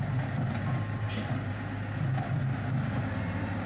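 Wheel loader's diesel engine running steadily while the machine tips a bucket of cassava roots onto a pile, with a brief hiss about a second in.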